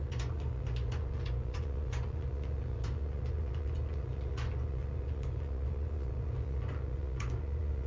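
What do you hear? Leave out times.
Steady low machine hum with scattered sharp clicks and rattles over it.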